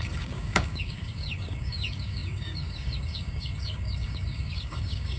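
A continuous chorus of rapid, high chirps, each a short falling note, many overlapping, over a steady low rumble, with one sharp click about half a second in.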